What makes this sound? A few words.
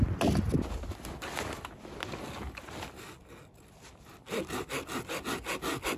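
hand saw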